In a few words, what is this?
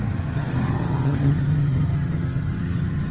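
motorcycle engine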